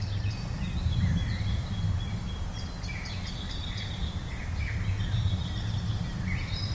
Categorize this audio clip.
Soundscapes > Nature